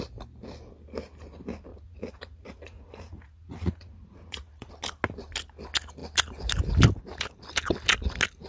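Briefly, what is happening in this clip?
Raw baby carrots bitten and chewed close to the microphone.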